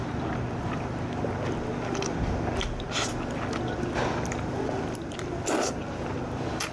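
A person slurping up a mouthful of jajangmyeon, black rice noodles in black bean sauce, and chewing. The slurps come as several short noisy bursts, the loudest and longest about five and a half seconds in.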